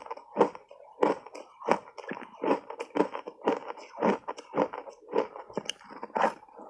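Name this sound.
chewing ice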